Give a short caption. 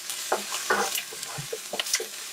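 Wooden spoon stirring and tapping in a nonstick pan while chopped onion, ginger and garlic fry in oil: a faint sizzle with scattered light taps and scrapes.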